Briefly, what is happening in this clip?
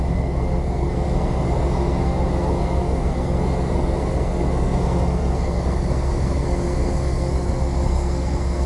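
Sampo 580 combine harvester running: a steady machine drone with a constant whine.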